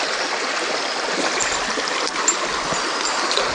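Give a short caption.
Shallow creek water running steadily, with several sharp clicks scattered through it.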